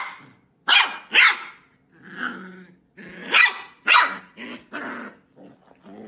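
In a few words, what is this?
dog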